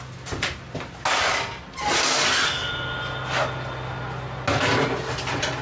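Metal baking tray clattering and scraping as it goes into the oven, with a few sharp knocks of the tray and oven door, over a low steady hum.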